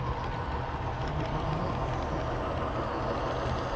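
HO scale model freight train rolling past, its boxcar and flatcar wheels running on the rails with a steady rolling noise and faint, irregular clicks.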